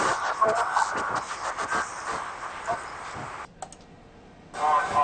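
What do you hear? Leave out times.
Cockpit voice recorder playback of crew speech under heavy hiss.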